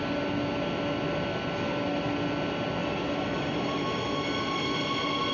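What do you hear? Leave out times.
CAF S8000 metro train departing: a steady warning tone.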